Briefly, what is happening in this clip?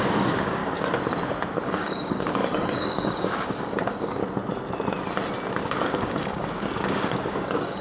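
Dense New Year's Eve fireworks: an unbroken mass of bangs and firecracker crackling.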